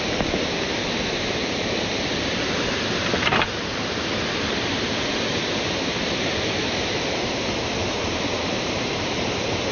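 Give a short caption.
Steady rushing of waterfalls pouring into a rock-walled plunge pool, with a few brief clicks.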